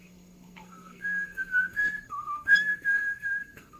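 A person whistling a short tune of held notes that step up and down, starting about a second in, over a faint steady low hum.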